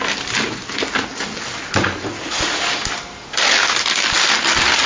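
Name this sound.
plastic bag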